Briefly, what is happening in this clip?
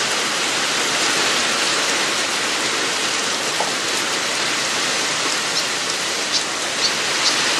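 Heavy rain falling steadily, a dense even hiss of downpour.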